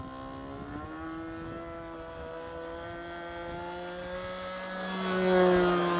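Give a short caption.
Engine of an RC Edge 540 model aerobatic plane fitted with a can muffler, running steadily in flight as a buzzing drone.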